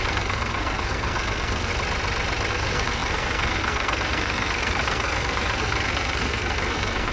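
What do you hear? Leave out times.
Vintage farm tractor engines running steadily as they plough.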